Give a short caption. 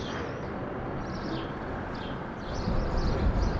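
Small birds chirping again and again in short calls, over a steady background hum.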